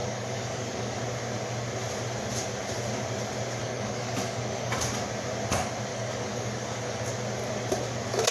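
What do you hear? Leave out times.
Steady mechanical hum of an appliance or fan running.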